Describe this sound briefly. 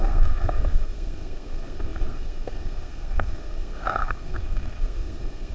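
Low rumble of wind and handling on the camera microphone, broken by a few sharp clicks and knocks from gear being moved.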